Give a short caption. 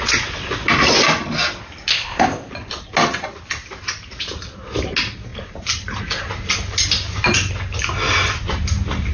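Two people eating at close range: chewing and slurping mouth noises, with spoons and chopsticks clicking against bowls now and then.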